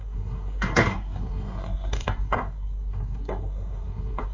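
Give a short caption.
Small tools and parts being handled on a repair bench: a few light clicks and clinks.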